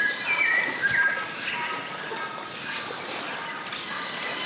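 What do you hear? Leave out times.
Rainforest ambience: many birds chirping and whistling in short notes over a steady high insect drone.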